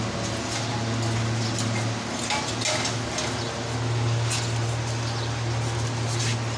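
Wire rabbit cage rattling and clicking a few times as it is handled, the sharpest rattle about two and a half seconds in, over a steady low hum.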